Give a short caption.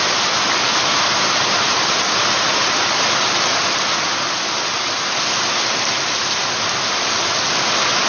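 Heavy rain pouring onto a wet paved street, a steady, even hiss.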